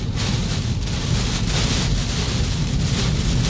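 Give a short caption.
Hurricane-force wind and driving rain lashing a vehicle, with deep wind buffeting on the microphone and gusts that swell and ease.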